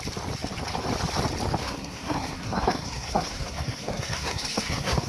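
Wind buffeting the microphone over water rushing and splashing against an aluminum canoe's hull and wooden leeboard as it sails, with irregular splashes from the spray about two to three and a half seconds in.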